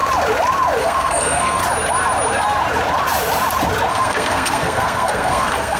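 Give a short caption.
Fire engine siren arriving.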